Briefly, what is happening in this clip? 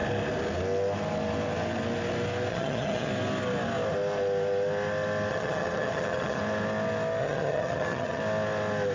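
Warmed-up CG Marine 9.9 hp MAX two-stroke outboard idling.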